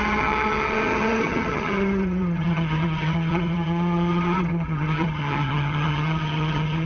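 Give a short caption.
Racing kart engine heard onboard under load.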